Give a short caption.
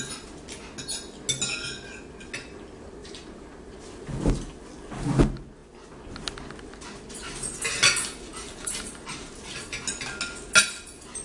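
Forks clinking and scraping on ceramic plates, with close-up chewing of bacon, eggs and toast.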